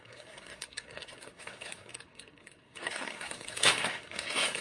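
Plastic poly mailer bag crinkling as hands pick at it and pull it open. It is faint at first and gets louder from about three seconds in.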